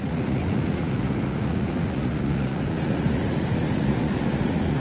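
Whitewater pouring over rocks at a waterfall: a steady, deep rush of water with no breaks.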